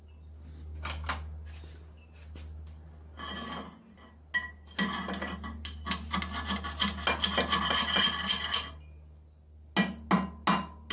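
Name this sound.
metal tool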